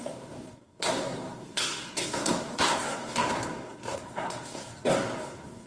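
A run of irregular sharp knocks and clatters, about eight over four seconds, each dying away quickly. They start after a brief dropout about a second in.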